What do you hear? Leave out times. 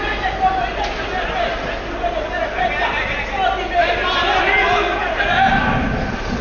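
Distant shouting and calling voices from an open football pitch and its stands, heard faintly through the broadcast's field microphones.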